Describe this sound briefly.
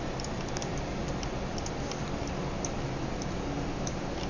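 Light, irregular clicking of a computer mouse and keyboard, over a steady low hum.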